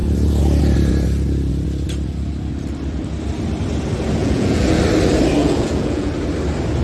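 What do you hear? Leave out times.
Road traffic: three vehicles pass one after another, each swelling and fading, over a steady low hum. Before them comes a run of light clicks and rattles.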